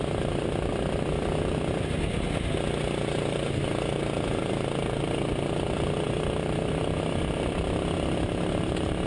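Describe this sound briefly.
Go-kart engine running hard through laps, its pitch rising and falling with the throttle and speed through the corners, heard from a camera mounted on the kart.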